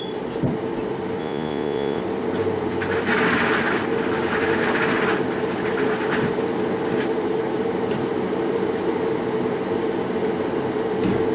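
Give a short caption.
A steady mechanical hum, with a few sharp knocks and clicks scattered through it.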